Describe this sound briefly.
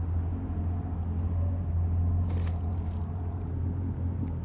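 Steady low engine hum.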